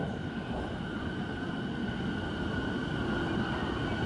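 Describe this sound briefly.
JR 209-series electric commuter train pulling into a station platform and slowing to a stop.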